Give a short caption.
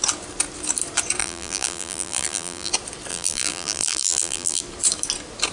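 Small Swiss Army knife scissors snipping through thin tin-can metal: an irregular run of sharp clicks and crisp cuts.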